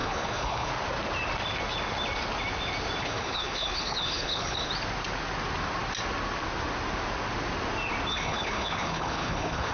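Birds chirping in short high strings, some notes sliding up or down, over a steady outdoor hiss of wind and moving water; the chirps come between about one and a half and five seconds in and again near the end. A single sharp click about six seconds in stands out as the loudest sound.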